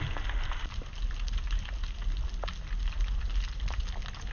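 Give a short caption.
Underwater sound: a steady low rumble and constant fine crackling clicks.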